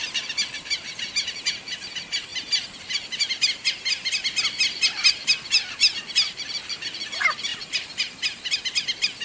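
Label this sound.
birds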